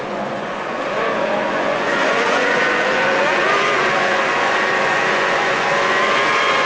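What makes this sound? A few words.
race car engine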